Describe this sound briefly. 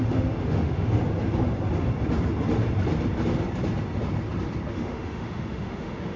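A train running past at close range, its wheels clattering over the rail joints, with a steady low drone throughout.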